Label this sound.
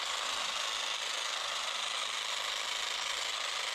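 hedge trimmer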